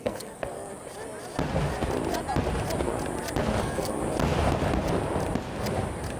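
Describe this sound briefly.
Aerial firework shells bursting in rapid succession: dense booms and crackling.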